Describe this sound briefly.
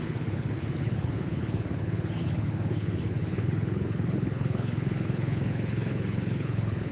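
Motorcycle engine running steadily at low speed, a constant low drone with no marked revving.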